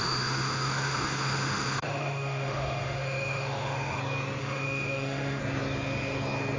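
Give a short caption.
Vax Power Pet upright vacuum cleaner running with its turbo tool.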